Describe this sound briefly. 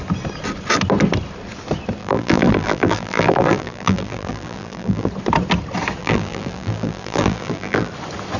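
Irregular knocks and clatter of a plastic fish-measuring board and gear against the kayak's hull as a freshly caught bass is handled and measured.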